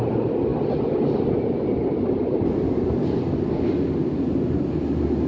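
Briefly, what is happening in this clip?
Berlin U-Bahn train pulling out of an underground station.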